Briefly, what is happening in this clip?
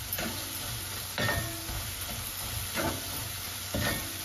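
Wooden spatula stirring and scraping spiced, diced green apple in a cast-iron kadai.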